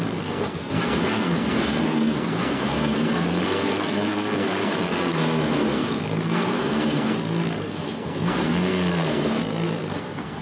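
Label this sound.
car engine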